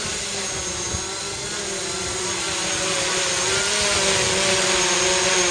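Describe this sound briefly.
3D-printed Mavic-clone quadcopter's motors and propellers spinning up and flying.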